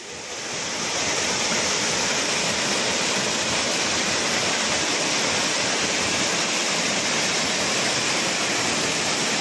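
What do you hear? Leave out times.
Waterfall: water falling and splashing in a loud, steady rush of noise.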